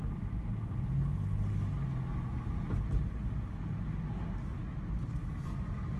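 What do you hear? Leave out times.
Car engine and road noise heard from inside the cabin while driving, a low hum that shifts in pitch.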